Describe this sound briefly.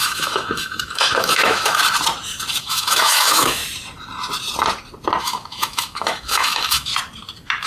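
A sheet of paper being folded by hand, rustling and crackling as it is creased, opened out and pressed flat.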